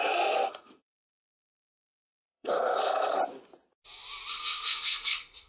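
An anteater giving two rough calls, each about a second long and some two and a half seconds apart. From about three and a half seconds in, a rustling, scratching sound takes over.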